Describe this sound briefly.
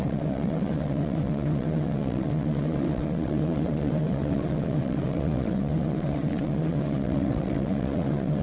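A steady low mechanical hum that holds an even pitch and level throughout.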